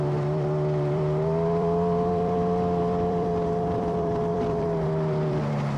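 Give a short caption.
Polaris RZR side-by-side engine pulling away and accelerating, heard from on board. Its pitch wavers.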